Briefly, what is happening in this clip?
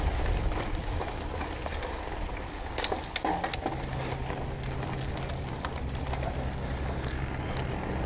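Wind buffeting a bike-mounted action camera's microphone in gusts while a mountain bike rolls over dirt singletrack, with low rumble from the tyres and trail.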